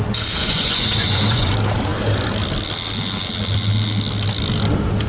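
Saltwater fishing reel being cranked steadily to retrieve a hooked fish: a high mechanical whirring that starts almost at once and stops about four and a half seconds in, over a steady low hum.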